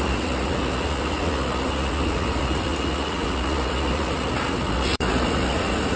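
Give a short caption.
Papad-making machine running steadily, its motor and rollers giving a continuous low mechanical hum.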